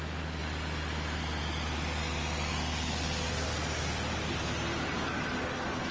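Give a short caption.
Case Puma tractor pulling a Maschio power-harrow seed drill across dry tilled soil.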